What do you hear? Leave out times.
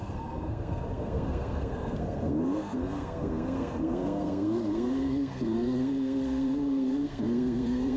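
Dirt bike engine heard onboard, revving hard and shifting up through the gears.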